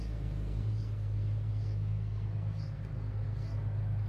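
A steady low rumble, with a small bird giving a short high chirp about twice a second.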